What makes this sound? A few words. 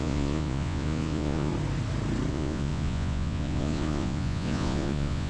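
UTV engine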